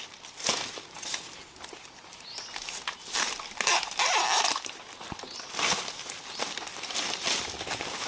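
Dry bamboo leaves and forest-floor litter crackling and rustling in irregular bursts while a bamboo shoot is worked loose by hand, with crunching footsteps through the litter near the end.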